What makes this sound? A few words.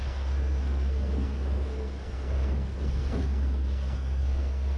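wind and waves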